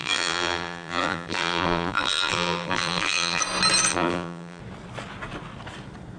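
Steel flat-bar strips being set down and shuffled against each other on a steel welding table: a run of metallic clinks and clanks that ring, stopping about four seconds in.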